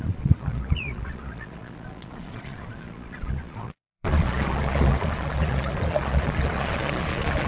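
A flock of shorebirds and gulls calling, scattered calls with short pitch glides. About three and a half seconds in, after a brief drop-out, a louder steady rush of wind on the microphone takes over.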